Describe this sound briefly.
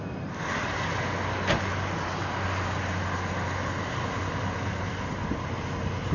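Jet noise of a Boeing 737-800's twin CFM56-7B turbofans as the airliner climbs away after take-off: a steady rushing noise.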